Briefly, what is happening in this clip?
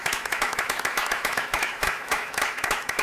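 Audience applause.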